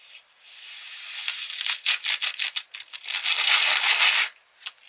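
Kinetic sand crunching and crackling as a plastic cookie cutter is pressed down through it, building from about half a second in and stopping about a second before the end, followed by a few soft ticks.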